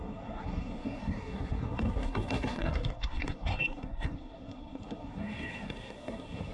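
Wind and water noise on the microphone, with a run of sharp irregular knocks and clunks from about one and a half to four seconds in, as the kayak-mounted camera is bumped and handled.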